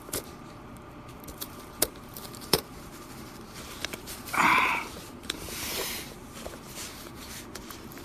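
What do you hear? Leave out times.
Corrugated cardboard mailer box being torn open along its tear string: scattered crackles, clicks and scrapes of ripping cardboard, with a louder rip late on.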